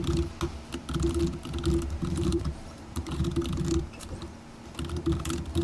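Typing on a computer keyboard: quick, irregular keystroke clicks, with a short lull a little after the middle.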